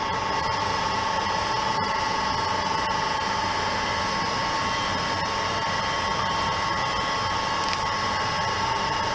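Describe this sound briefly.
Metal lathe running with a carbide boring bar cutting the centre bore of an aluminium alloy wheel: a steady whine with several held tones.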